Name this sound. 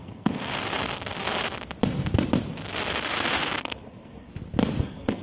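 fireworks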